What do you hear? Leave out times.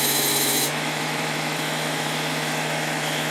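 Work Sharp Knife & Tool Sharpener with its blade grinding attachment running steadily on a coarse belt.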